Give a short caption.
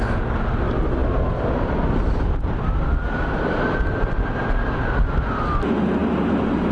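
Steady rumble of idling emergency vehicles and road noise.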